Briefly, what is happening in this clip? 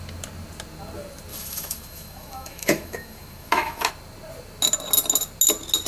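Glass jars and kitchenware handled and set down on a counter: scattered light knocks and clinks.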